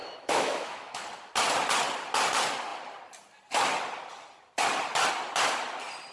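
A string of handgun shots fired in quick pairs and small groups, about a dozen in all, each echoing off under a steel-roofed range shed: a shooter working through an IPSC stage.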